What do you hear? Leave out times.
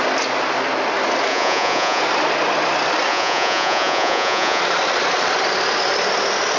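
Class 97/3 (ex-Class 37) diesel locomotive with an English Electric V12 engine powering past at close range.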